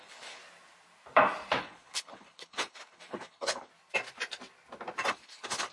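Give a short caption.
Wooden bench parts knocking, clunking and sliding against each other as a dry-assembled workbench frame is taken apart.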